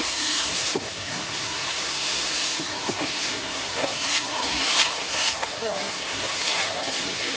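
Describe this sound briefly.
Busy pit-garage ambience: a steady machine hum runs through nearly the whole stretch, with bursts of hissing, scattered knocks and clatter, and background voices.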